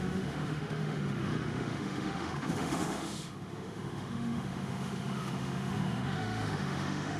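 Off-road 4x4's engine running as the vehicle drives a sandy track, heard from inside the cab. A short hiss comes about two and a half seconds in, and a faint high whine rises and falls near the end.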